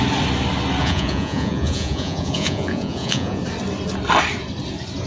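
A few small, sharp plastic clicks and taps as a Honda TMX 125 Alpha's disassembled handlebar starter-switch housing is handled and worked by hand, over a steady low background rumble.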